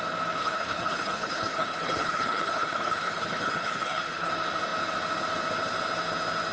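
A steady mechanical hum with constant hiss, unchanging throughout.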